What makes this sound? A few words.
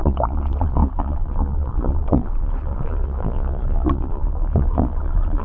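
boat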